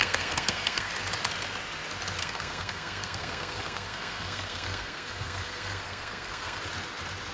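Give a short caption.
HO-scale model train running on KATO Unitrack, a steady fine rattle of wheels on rail with rapid clicking.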